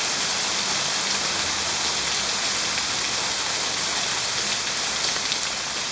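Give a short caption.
Steady rain falling on foliage and a roof, with water running off the roof edge.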